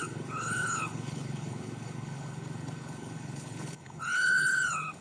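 Baby macaque crying: three high, arching whistled cries, two short ones in quick succession and a longer, louder one a few seconds later.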